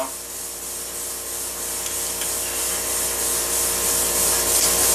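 A steady machine hum of several fixed pitches, slowly getting louder, with a few light clicks near the end.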